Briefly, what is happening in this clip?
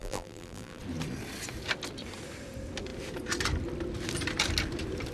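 Metal weapons clinking and clattering as swords, knives and an axe are handed over one after another.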